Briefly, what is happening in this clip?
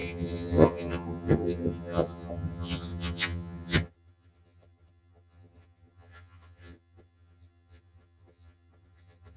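Cardboard shipping box being handled and opened.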